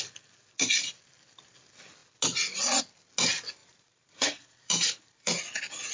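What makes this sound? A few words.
stir-frying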